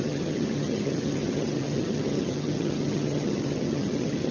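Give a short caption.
Waterfall pouring into its pool: a steady, unbroken rush of falling and churning water, heaviest in its low range.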